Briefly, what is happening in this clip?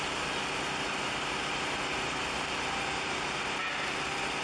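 Steady engine drone with a low hum of several tones, from a large container ship passing close offshore.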